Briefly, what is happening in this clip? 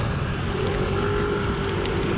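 Motorcycle engine running at road speed, with steady road and wind noise.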